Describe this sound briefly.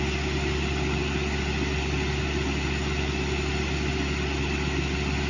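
Diesel engine running at a steady speed, an even low drone with no revving.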